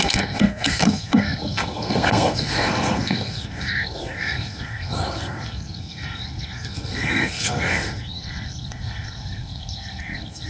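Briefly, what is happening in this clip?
Birds calling over and over in the background, a short call repeated many times.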